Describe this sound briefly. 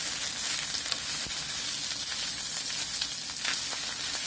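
Fried rice in a nonstick frying pan, stirred and turned with a wooden spatula.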